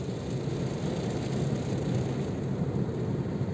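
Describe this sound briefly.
Automatic car wash heard from inside the car: a steady rush of water spray beating on the windshield and body, with the wash machinery running underneath. The spray hiss swells louder several times as the jets pass over.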